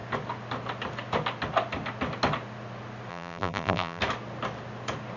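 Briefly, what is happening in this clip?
Computer keyboard typing in quick, irregular runs of keystrokes.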